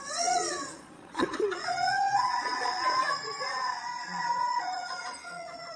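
A rooster crowing loudly: a short call, then one long drawn-out crow that steps up, holds for several seconds and drops near the end.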